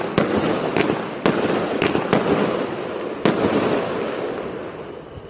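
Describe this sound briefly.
82-shot 1.4 compound firework cake firing aerial shots.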